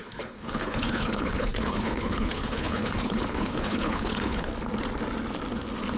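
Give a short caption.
Mountain bike rolling over a loose dirt and rock trail: a steady rush of tyre noise and wind.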